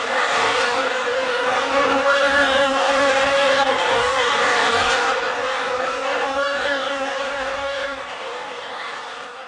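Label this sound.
bee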